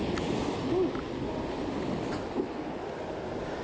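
Ocean surf breaking and washing over coastal rocks: a steady, loud rushing.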